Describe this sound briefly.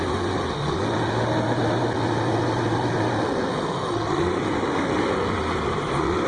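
Heavy diesel engine idling steadily.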